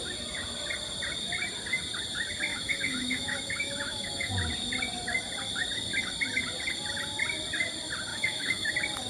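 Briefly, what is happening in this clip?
Morning bird chorus: many small birds chattering in quick, overlapping chirps, over a steady high-pitched trilling of insects.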